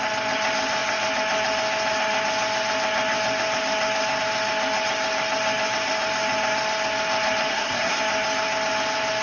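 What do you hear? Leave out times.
Metal lathe running steadily with a constant whine while turning a brass crown-wheel blank to size.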